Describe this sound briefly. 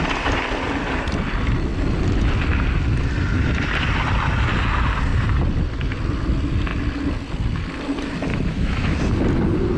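Wind rushing over an action camera's microphone and a YT Capra Uncaged 9 mountain bike's tyres rolling fast over a dirt downhill trail, a steady rumble with gusts of hiss.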